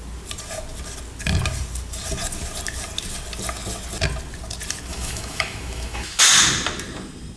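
Silicone spatula stirring cream, honey and sugar in an enamel saucepan, scraping with a few light knocks against the pan. About two-thirds of the way in, a sudden loud click and rush as a portable gas stove is lit, fading to a hiss.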